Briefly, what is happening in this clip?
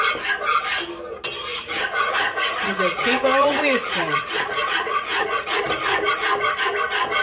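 Wire whisk beating milk and cream into a butter-and-flour roux in a pot.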